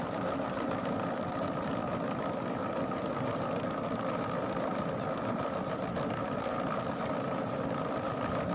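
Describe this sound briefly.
Tractor diesel engine running steadily under load, powering a tractor-mounted trencher whose rotor is cutting a trench through dry soil.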